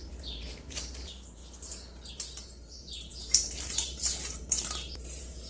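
Water dripping and trickling into a stainless steel mixing bowl as it drains out of thawed frozen soft tofu. It comes as a run of short, irregular drips and splashes.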